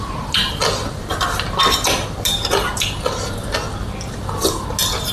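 Metal spoon and fork clinking and scraping against a plate in short, irregular knocks, a few with a brief ring.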